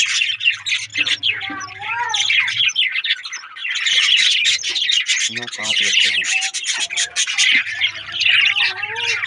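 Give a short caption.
A brood of budgerigar chicks in a clay-pot nest, chirping and squeaking without pause in rapid, rasping calls.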